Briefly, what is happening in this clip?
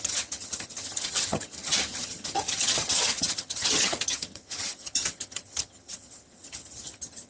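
Wirehaired miniature dachshund puppies eating raw minced meat from a plate: a busy run of small wet smacking, licking and chewing clicks.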